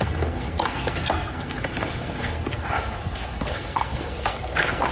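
One-wall handball rally: sharp smacks of the small rubber ball struck by hand and rebounding off the concrete wall and court, with players' shoes scuffing the asphalt between hits. The smacks come a little after the start, twice around a second later, and in a quick cluster about three and a half to five seconds in.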